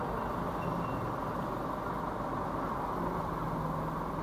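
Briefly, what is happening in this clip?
City street ambience with traffic on rain-wet roads: a steady wash of tyre and engine noise.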